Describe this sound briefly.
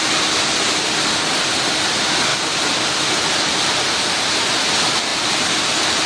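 Steady, loud rushing noise that does not change, with a faint steady low hum in it.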